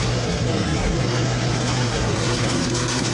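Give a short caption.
New Holland T4.75 tractor's four-cylinder diesel engine running steadily under load, heard from inside the cab, as it tows a hay loader wagon along the windrows.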